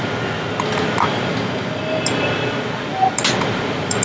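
Irregular clicks from a computer mouse and keyboard: a handful of separate taps, then a quick cluster about three and a half seconds in, over a steady low hiss.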